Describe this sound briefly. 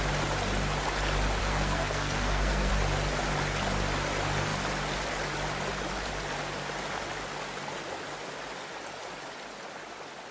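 Steady rush of flowing water with a low hum beneath it.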